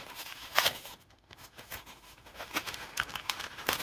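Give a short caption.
Thin cardboard card box being torn open by hand, with irregular ripping and crinkling.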